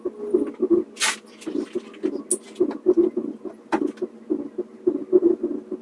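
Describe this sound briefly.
Scattered faint clicks and light metal clinks of small parts being handled and fitted on a floor jack's hydraulic pump unit, over a low steady hum.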